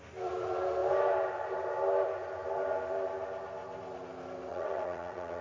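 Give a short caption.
Train whistle sounding one long, held blast.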